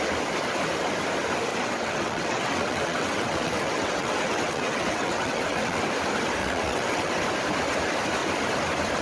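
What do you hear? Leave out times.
Steady rain falling on trees and garden foliage, with low rumbles now and then.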